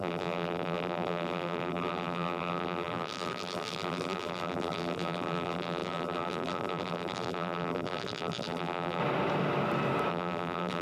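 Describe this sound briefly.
Class 387 electric multiple unit running between stations, heard inside the passenger saloon: a steady rumble of wheels on rail with a faint motor whine that rises slowly in pitch.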